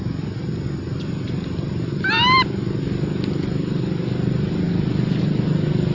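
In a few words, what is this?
engine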